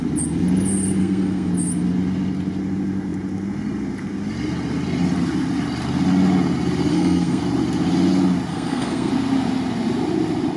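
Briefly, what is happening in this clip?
Jeep Grand Cherokee WJ engine working hard in deep mud, its revs rising and falling several times as the driver gets on and off the throttle.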